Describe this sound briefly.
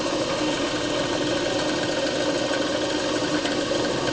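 Drill press running steadily, spinning a center drill that spots pilot holes in a walnut base.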